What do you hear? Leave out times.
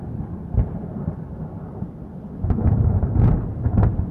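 Thunderstorm.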